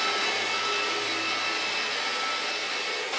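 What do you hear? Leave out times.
1999 Kirby G5 upright vacuum cleaner running steadily as it is pushed back and forth over carpet, its motor whine swelling louder and easing off a couple of times with the strokes.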